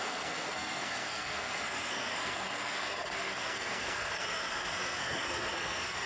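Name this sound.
chainsaw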